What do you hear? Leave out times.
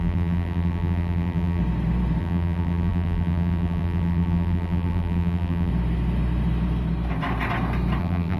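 Diesel engine of a Hitachi EX120 long-reach excavator running steadily under work.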